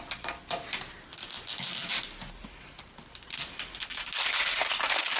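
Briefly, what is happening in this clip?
Two L.O.L. Surprise balls' wrapping layers being torn and peeled open by hand.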